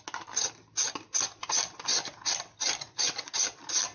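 A block of ice being shaved by hand for halo-halo, a run of rasping scrape strokes about three a second.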